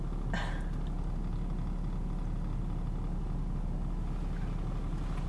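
Car engine idling, a steady low hum heard from inside the cabin, with one brief soft noise about half a second in.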